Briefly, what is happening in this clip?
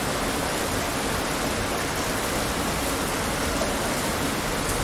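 Steady rain falling: an even hiss.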